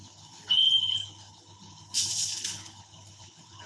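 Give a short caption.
Sprinkles shaken from a shaker onto a cake in a few short bursts, over a steady low hum.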